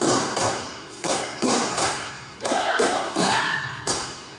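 Clogging shoe taps striking the floor in a practice step, about ten sharp metallic strikes in an uneven rhythm, each ringing briefly.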